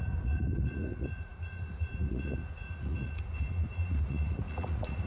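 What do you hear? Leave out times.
Diesel freight locomotives of an Indiana & Ohio Railway train approaching with a steady low engine rumble that grows louder.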